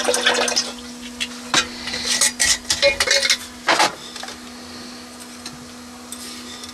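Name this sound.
water pouring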